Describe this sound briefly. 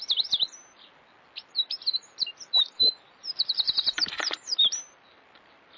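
Eurasian wren singing at dawn: phrases of fast, high notes ending in rapid trills, several songs with short gaps between them, and a couple of sharp clicks among them.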